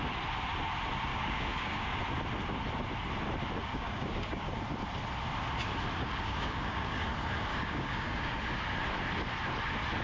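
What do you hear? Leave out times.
Steady rush of wind and road noise on the microphone of a GoPro carried on a racing bicycle while riding.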